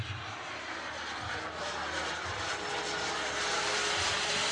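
Gas-turbine engine of a radio-controlled scale Hawker Hunter jet model flying past, a steady jet rush that grows louder toward the end.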